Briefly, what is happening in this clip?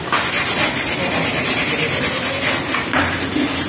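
Yellow crayon rubbed back and forth across paper in rapid strokes, colouring in a background.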